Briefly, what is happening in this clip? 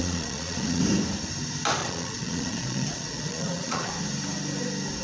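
Pakoras deep-frying in a pan of hot oil, the oil sizzling and bubbling steadily, with a few sharp taps of a metal slotted spoon against the pan.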